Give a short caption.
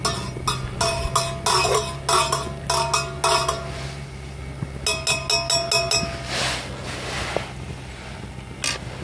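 A metal spoon stirring tea in a stainless steel camping mug, clinking against the ringing sides over and over.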